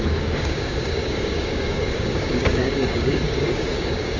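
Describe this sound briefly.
Steady engine and road noise of a moving bus, heard from inside its cabin.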